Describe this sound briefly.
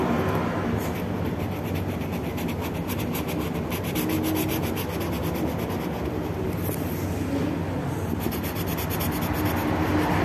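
Felt-tip marker rubbing back and forth on a colouring-book page as a red area is filled in.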